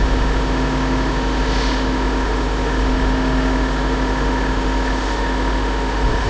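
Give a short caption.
Steady drone of a vehicle driving slowly on an unpaved roadbed: an even engine hum over a low rumble from the tyres and road.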